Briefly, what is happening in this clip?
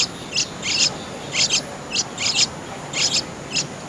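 Nestling songbirds begging for food.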